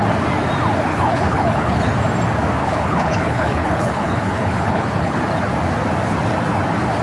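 Steady outdoor city ambience: an even, low rumble of distant traffic, with faint short whistling glides scattered through the first half.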